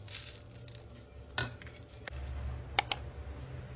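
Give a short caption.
Hand food prep in a wooden bowl: a wooden spoon scraping and tapping among dry rolled oats and chia seeds, with scattered sharp clicks and rustling as ingredients are added.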